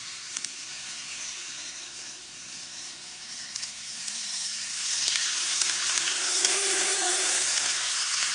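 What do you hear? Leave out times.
KATO N-gauge JR Shikoku N2000 series model train running on curved track: a steady hissing rattle of its wheels on the rails.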